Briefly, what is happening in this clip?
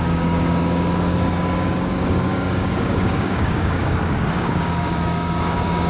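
Motorcycle engine running at speed, with wind rush at the camera.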